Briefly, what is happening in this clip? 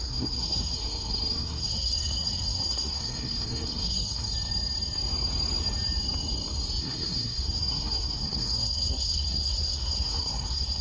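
Steady high drone of forest insects, several continuous shrill tones layered together, over a low rumble.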